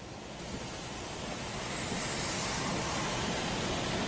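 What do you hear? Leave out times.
Steady road noise inside a car driving on a wet highway in rain.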